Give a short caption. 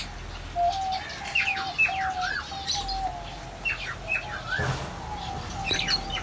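Small cage birds in an aviary chirping: many short, quick falling chirps.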